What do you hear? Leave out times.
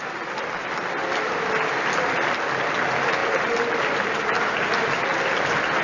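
Large audience applauding.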